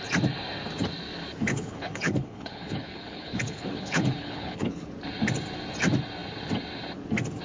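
Freight train of loaded gondolas rolling past, heard from inside a car, with a regular knocking from the wheels.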